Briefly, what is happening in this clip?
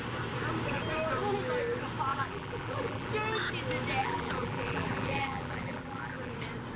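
Fire engine's engine running steadily.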